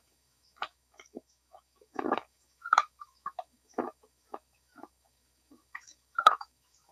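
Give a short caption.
Close-up mouth sounds of eating: irregular wet smacks, clicks and chewing noises with short gaps between. They come through a failing earphone-headset microphone that garbles them into gurgles, which the uploader likens to a dying frog's gurgling rather than ASMR.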